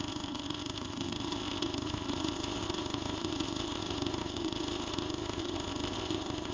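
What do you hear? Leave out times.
Super 8 film projector running: a steady mechanical whirr with a constant hum that does not change.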